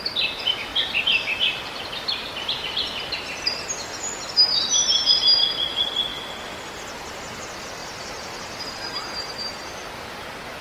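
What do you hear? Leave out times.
Songbird calls.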